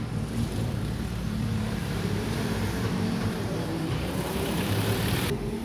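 A car running along the street, its engine hum steady and its road noise growing louder before stopping suddenly near the end.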